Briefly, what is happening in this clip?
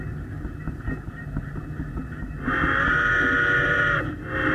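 Two loud whistle blasts.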